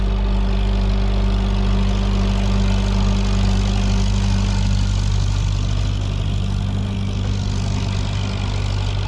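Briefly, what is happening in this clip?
A Gehl skid steer's engine runs steadily as it pushes snow.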